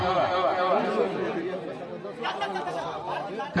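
Crowd chatter: many men's voices talking over one another, with a louder voice held briefly near the start and again at the very end.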